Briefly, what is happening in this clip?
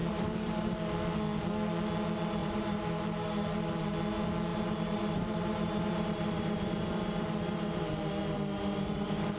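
DJI Phantom 2 quadcopter's four electric motors and propellers buzzing steadily in flight, heard loud and close from the camera mounted on the drone.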